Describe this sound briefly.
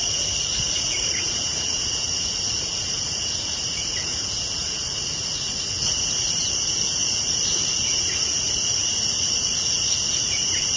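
Steady, shrill chorus of forest insects in several high-pitched layers.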